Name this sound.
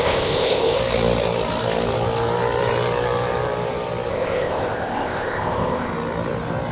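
dragster engine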